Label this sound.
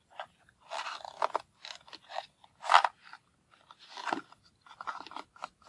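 matchbox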